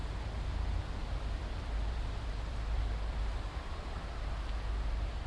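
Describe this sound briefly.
Steady rushing outdoor noise with a heavy low rumble and no distinct events.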